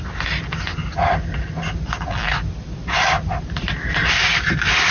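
Paper rustling and sliding as folded mini posters are pulled out from inside a photo book's cover: soft scattered scrapes and rubs, with a longer, louder slide near the end.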